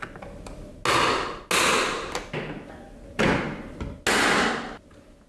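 Hands handling the plastic docking station: five sharp swishes, each fading over about half a second, with short quiet gaps between them.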